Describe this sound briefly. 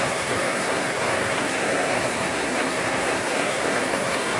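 Steady heavy rain falling on wet paving, a dense even hiss of splashing drops.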